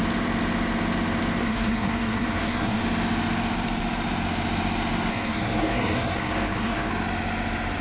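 Crawler piling rig's engine idling steadily.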